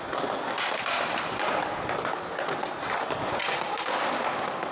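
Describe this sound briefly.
Skateboard wheels rolling on hard ground with a steady rumble, broken by several sharp clacks of the board striking the ground.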